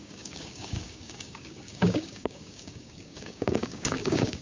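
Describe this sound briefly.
Creek water gurgling and splashing around a wooden dugout boat as it is pushed along with a bamboo pole, with scattered sharp knocks.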